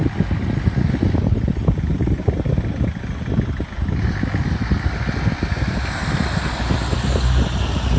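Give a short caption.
Wind buffeting the microphone over a small airport baggage tug driving slowly through a cone course.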